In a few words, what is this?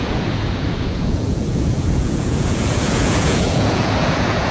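surf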